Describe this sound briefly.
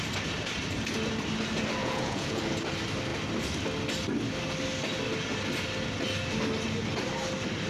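Pakistan Railways passenger train running along the track, heard from aboard: a steady rumble and clatter of the wheels on the rails.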